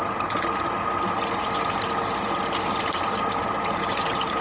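Kitchen tap running steadily into a stainless steel sink, with hands being rubbed and rinsed under the stream.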